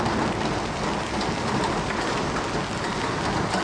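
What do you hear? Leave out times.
Large hailstones mixed with rain pelting a paved road: a steady, dense clatter and hiss of countless impacts.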